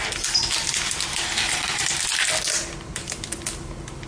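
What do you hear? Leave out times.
Clear plastic cellophane sleeves around packs of scrapbook paper crinkling as they are handled and opened. The crinkling comes in bursts with quieter pauses between.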